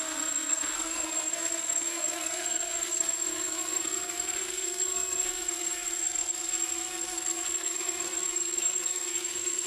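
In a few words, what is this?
quadcopter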